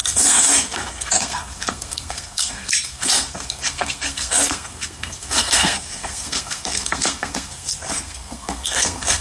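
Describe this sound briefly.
Close-miked mukbang eating: wet chewing of soft vegetables in chili oil, with mouth clicks and several longer slurps as pieces are sucked in from chopsticks.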